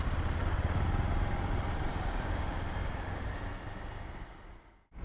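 Motorcycle running while being ridden: a steady engine rumble with road and wind noise. It fades and drops almost to silence about five seconds in, then picks up again.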